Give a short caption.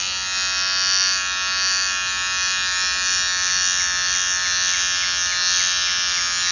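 Electric beard trimmer switching on and running with a steady buzzing hum while clipping short hair close to the scalp at the back of a head.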